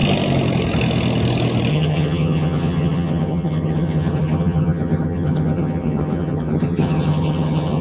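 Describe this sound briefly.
Small wooden boat's engine running steadily.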